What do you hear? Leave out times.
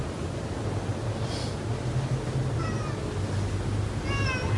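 Domestic cat meowing faintly a few times in short calls.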